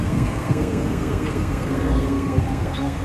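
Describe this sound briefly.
Cars running on a street, a steady low rumble.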